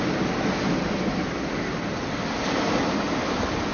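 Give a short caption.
Sea waves washing in over flat, layered rock ledges at the shoreline.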